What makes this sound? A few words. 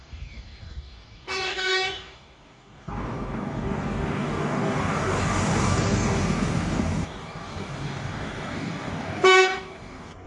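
truck horn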